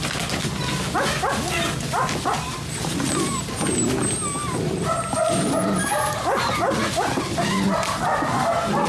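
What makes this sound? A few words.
animal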